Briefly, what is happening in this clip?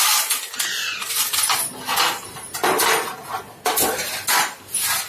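Sheets of newspaper rustling and crackling as they are spread and pressed flat over a metal cage tray, with irregular handling knocks.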